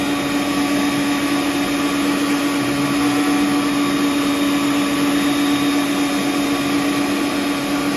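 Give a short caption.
Electric stand mixer running steadily at high speed, whipping eggs and sugar, with a constant motor hum and whirr.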